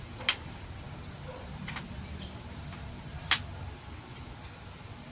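Shock-corded camping chair poles being fitted into the frame's hub, clicking into place: a few sharp clicks, about a second or more apart.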